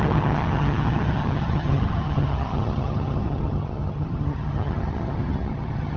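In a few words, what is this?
ocean waves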